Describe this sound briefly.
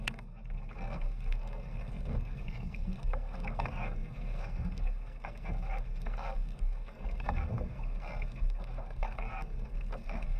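Choppy water slapping and splashing close against a camera riding at the waterline, with a steady low rumble underneath.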